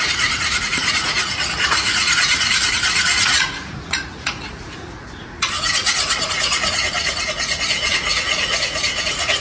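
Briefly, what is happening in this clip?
Knife blade being sharpened on a sharpening steel: a rapid run of metal-on-metal scraping strokes.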